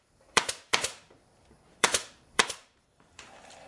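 Pneumatic upholstery staple gun firing four times, in two pairs about a second apart, driving 3/8-inch staples through webbing into a wooden chair frame.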